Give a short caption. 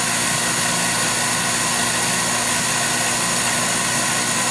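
Mini lathe running.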